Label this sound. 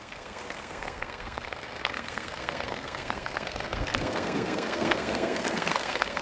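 wind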